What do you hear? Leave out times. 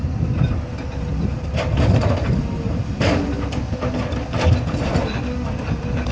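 Crawler excavator's diesel engine running under hydraulic load while it digs rocky soil, with a faint steady whine and scattered knocks and clatters of rocks against the bucket.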